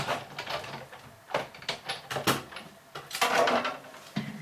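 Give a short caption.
Big Shot hand-cranked die-cutting machine.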